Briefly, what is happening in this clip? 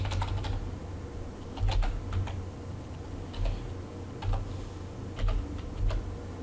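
Keys tapped on a computer keyboard, irregularly, a few at a time, as a password and captcha are typed in.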